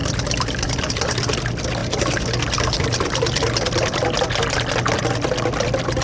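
Wire whisk beating a liquid custard mix of egg yolks, sugar, vanilla and half and half in a stainless steel bowl: a rapid, even patter of the whisk clicking against the metal and sloshing the liquid.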